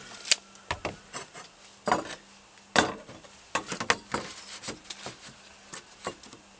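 Irregular light knocks, taps and scrapes of hand tools on a plywood board: a tape measure and a metal carpenter's square are handled and laid on the board while a line is marked in pencil. The louder knocks come in the first three seconds, with a run of lighter ticks after that.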